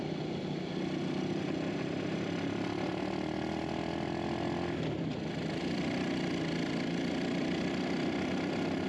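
Small four-stroke single-cylinder off-road engine running, its pitch climbing slowly for a few seconds, dipping briefly about four and a half seconds in, then holding steady and a little louder. The riders say it isn't reaching the right RPM and suspect it is getting too much air or too much fuel.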